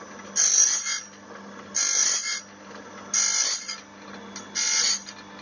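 Electric bandsaw-blade sharpener's abrasive grinding wheel grinding the teeth of a sawmill band blade one tooth at a time: four short grinds about a second and a half apart, with the motor humming steadily between them.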